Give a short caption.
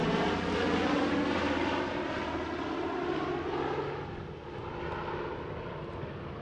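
Consolidated B-24 Liberator's four radial engines in a low flyby.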